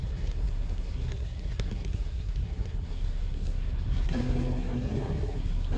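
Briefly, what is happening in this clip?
Steady low rumble of a car's engine and tyres on a wet road, heard from inside the cabin.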